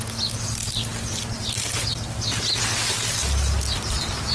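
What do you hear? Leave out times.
Chickens clucking softly as they peck, with small birds chirping and a few brief calls.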